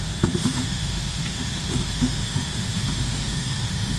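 Steady high insect drone, with a few faint ticks and rustles of dry leaves scattered through it over a low steady rumble.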